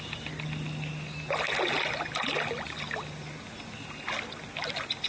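Water splashing and sloshing for about a second and a half as two mating turtles dive under the surface, followed by light lapping and dripping as the swirl settles.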